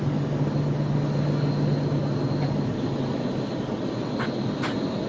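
Steady low hum and hiss of a car interior heard over a video-call connection. A low hum drops away about halfway, and two faint clicks come near the end.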